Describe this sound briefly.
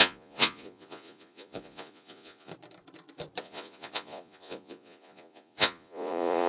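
Small neodymium magnet balls clicking and snapping together as they are pushed, split and pressed into place with a plastic card and fingers: a long run of sharp, irregular clicks.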